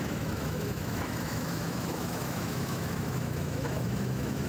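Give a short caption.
Street traffic with small motorcycle engines running close by, a steady engine sound over road noise.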